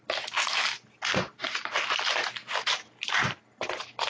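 A cardboard trading-card box and its packs handled and crushed by hand as the box is opened and emptied: a quick string of short crackling, scraping noises with brief gaps between them.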